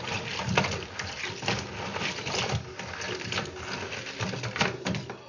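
Raw crabs being scrubbed by hand in a plastic basin of water: their shells clatter and scrape against each other and the basin in a rapid, irregular run of clicks. The clatter stops shortly before the end.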